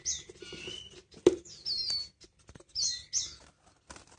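Nestling birds chirping from inside woven bamboo baskets: short, high chirps that drop in pitch, repeated every second or so, with a few light taps and rustles of the baskets being handled.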